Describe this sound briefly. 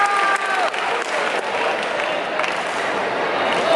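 Badminton play in a sports hall: sharp racket hits on the shuttlecock and squeaks of court shoes, over steady spectator chatter.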